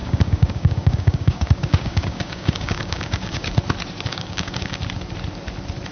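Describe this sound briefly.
Close-miked handling of a surgical mask: soft crinkling and rubbing.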